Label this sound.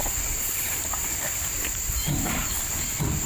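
palm fruit bunch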